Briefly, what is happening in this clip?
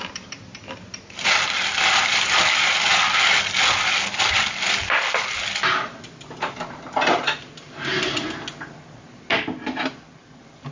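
Kitchen food-prep handling sounds.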